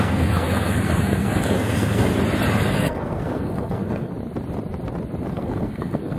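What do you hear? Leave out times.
Freight train cars rolling past close by, with steady wheel and rail noise.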